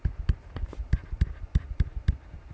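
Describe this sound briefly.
Stylus clicking and tapping on a tablet during handwriting.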